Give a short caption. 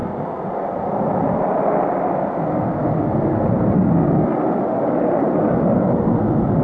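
F-15E Strike Eagle's twin turbofan engines heard from the ground as the jet climbs steeply away on a quick-climb departure: a continuous rushing jet noise that swells and eases a little.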